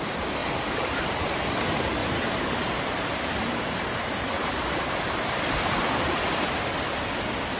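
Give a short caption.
Gentle sea surf.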